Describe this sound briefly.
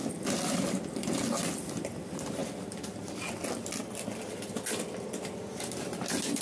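Plastic toy kitchen pieces (cups, teapot and dishes) clicking and clattering as they are picked up and set down on a table, in three main flurries of light knocks.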